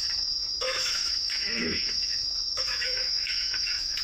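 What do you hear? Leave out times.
Insects chirring steadily at a high pitch, with faint, irregular eating sounds over it: fingers mixing rice in a metal bowl, chewing and small mouth clicks.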